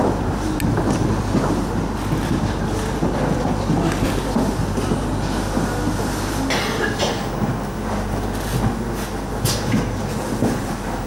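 Indistinct voices of people talking in the background over a steady low hum, with a few faint clicks.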